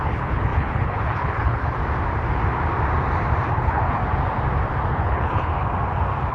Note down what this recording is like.
The Drive Moor Crescent High Street Dukes Moor, Open grass, alternating sun, and wind driven snow squalls, the far hill disappears in the blizzard, Walkers throw a ball, for their enthusiastic dog